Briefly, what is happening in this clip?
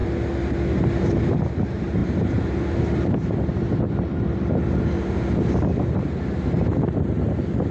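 Ferry MV Alfred's engines running with a steady drone as the vessel manoeuvres in to berth.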